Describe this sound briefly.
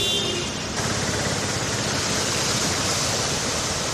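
Road traffic driving through floodwater: a steady wash of tyres churning and spraying water.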